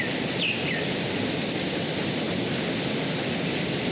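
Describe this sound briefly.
Shallow river rushing steadily over rocks.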